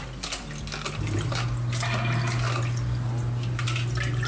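Water splashing and dripping as strawberries are swished by hand in a salad spinner basket sitting in a bowl of water, then the basket is lifted out to drain. A steady low hum starts about a second in and runs underneath.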